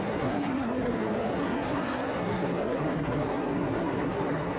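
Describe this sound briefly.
Jet aircraft engines, a loud steady rushing noise.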